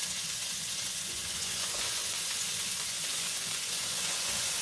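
Large whole shrimps frying in hot oil in a nonstick frying pan: a steady sizzling hiss with faint crackles.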